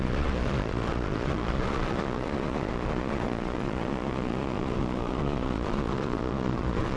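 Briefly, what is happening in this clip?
Ocean surf breaking and washing up a sandy beach, with wind noise on the microphone.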